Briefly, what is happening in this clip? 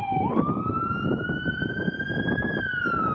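Fire trucks responding: heavy diesel engine rumble close by under wailing sirens.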